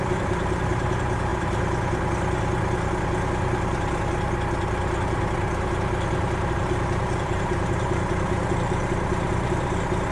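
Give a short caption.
Semi truck's Detroit Diesel 12.7-litre engine running steadily, with no change in pitch.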